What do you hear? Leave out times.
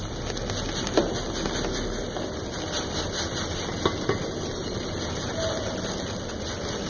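Malted grain pouring from a plastic bag into a stainless steel brewing pot: a steady dense rattle of many small grains falling.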